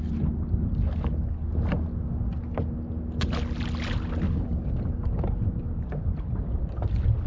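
Small fishing boat's motor humming steadily, with wind on the microphone and scattered small knocks and clicks. One tone in the hum stops about four and a half seconds in.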